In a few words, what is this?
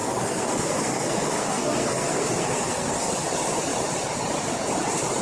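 river rapids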